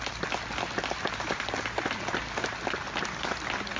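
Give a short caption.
A large crowd applauding.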